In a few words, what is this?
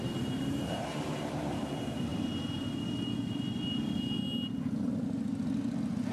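motorcycles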